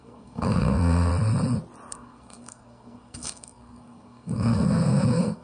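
An elderly man snoring in his sleep: two loud snores, each about a second long, about four seconds apart.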